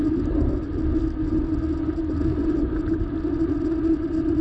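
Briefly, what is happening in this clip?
Steady riding noise from a moving bicycle: wind rumbling on the microphone and a constant hum with no changes.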